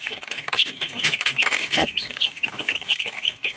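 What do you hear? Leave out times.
Two-week-old chicks peeping continuously while pecking at a feeder, with many sharp taps.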